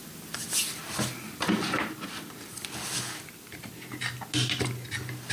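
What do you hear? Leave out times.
Small plastic and metal parts and tools being handled and set down on a desk mat: irregular short rubbing and clattering sounds over a low hum.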